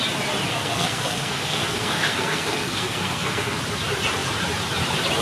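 Outdoor ambience with birds and chickens calling faintly in the background, short chirps and clucks scattered throughout.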